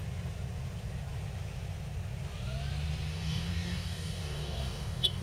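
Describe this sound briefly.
Distant motorcycle engine running over a low rumble.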